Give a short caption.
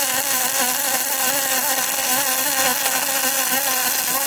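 Aluminium MIG welding arc running continuously as a weld bead is laid on a trailer's aluminium I-beam: a steady buzzing hiss.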